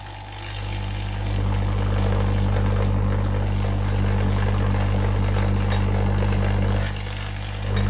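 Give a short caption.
Homemade vacuum tube Tesla coil running, its plasma flame giving a loud, deep mains buzz over a hiss; the supply is a microwave-oven-transformer voltage doubler.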